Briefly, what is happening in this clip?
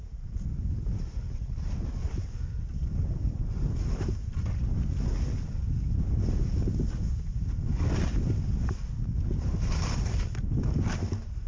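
Wind buffeting an action camera's microphone as a skier descends through powder snow.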